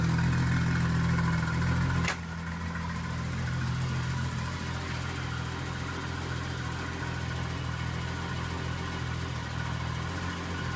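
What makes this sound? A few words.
car engine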